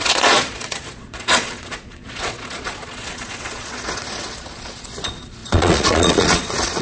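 A plastic packaging bag crinkling and rustling as it is opened and handled. The sound comes in short bursts at first and grows loudest about six seconds in.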